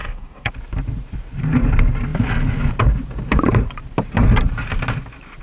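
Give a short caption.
Muffled knocks and clunks over a low rumble, picked up by a GoPro in its waterproof housing inside a submerged wire-mesh crawdad trap as the trap shifts.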